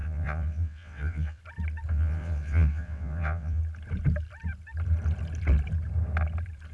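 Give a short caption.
A cedar-framed, cloth-skinned rowing wherry rowed with sculls on a sliding-seat rig: water washing along the hull under a steady low rumble, with frequent knocks and clicks from the oars and rigging. The sound swells and eases with each stroke.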